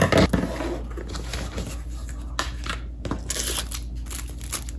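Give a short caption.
Snack packaging being handled and opened: wrappers crinkling and tearing, lids and packets peeled, with scattered taps and clicks on a countertop.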